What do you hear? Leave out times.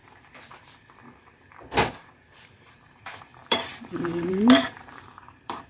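Slotted spatula stirring noodles in a stainless steel pot, knocking and scraping against the pot.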